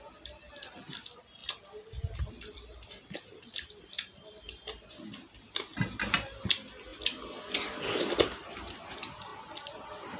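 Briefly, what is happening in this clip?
Eating rice by hand: fingers mixing rice with dalma on a steel plate, and chewing with many small clicks, broken by a few short louder rustles.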